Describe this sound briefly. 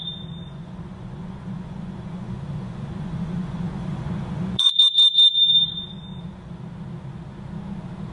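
Interlogix carbon monoxide alarm sounding its test alarm.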